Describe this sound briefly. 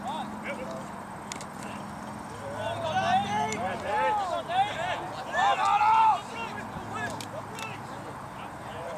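Men shouting calls on a rugby pitch.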